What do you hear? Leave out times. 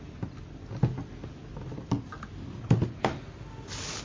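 Plastic packaging crinkling and rustling, with scattered clicks and knocks as a boxed hair dryer, its plug, cord and diffuser attachment are handled.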